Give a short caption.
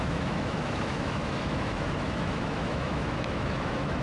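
Steady rushing of sea surf.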